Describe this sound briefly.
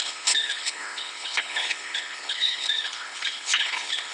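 Night chorus of crickets and other insects.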